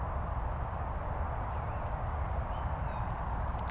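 Wind buffeting the microphone as a flickering low rumble over a steady outdoor hiss, with a faint click near the end.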